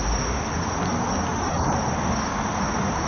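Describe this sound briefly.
Insects trilling steadily at a high pitch.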